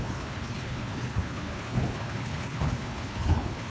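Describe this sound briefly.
Steady rushing of water along a log-flume channel, with a few faint knocks.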